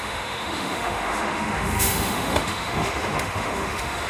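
Street traffic and engine rumble heard from a sightseeing tour bus moving through city streets, with a short, loud hiss about two seconds in.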